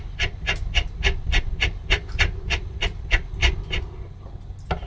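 Piaggio Ape 50 starter one-way clutch turned by hand in its free direction, giving a faint, steady clicking of about three to four clicks a second that stops about three and a half seconds in, with one more click near the end. The freshly oiled clutch turns freely this way and locks the other way.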